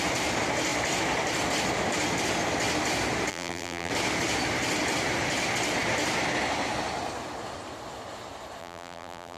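Vande Bharat Express electric multiple-unit train passing close by, its wheels clattering over the rail joints in a steady clickety-clack. The sound dies away from about six and a half seconds in as the last coach goes by.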